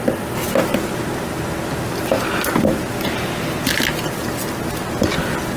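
Thin clear plastic deli cups handled with vinyl-gloved hands and set down on a marble board: scattered sharp light clicks and taps with a little plastic crinkle, the loudest about a half and two and a half seconds in, and a quick run of clicks about three and a half seconds in.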